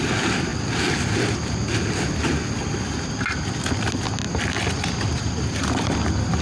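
A steady, high-pitched insect drone from the surrounding forest, with sharp clicks and crinkles of plastic being handled, a small packet being opened and plastic bags being pulled, bunched in the middle and again near the end.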